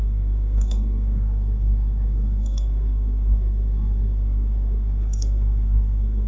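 A computer mouse clicking, about five single clicks a second or two apart as lines are picked and trimmed in a CAD program, over a steady low hum.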